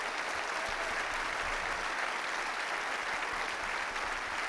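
A large theatre audience applauding steadily, a dense wash of many hands clapping.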